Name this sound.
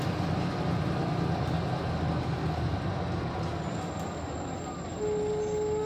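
bus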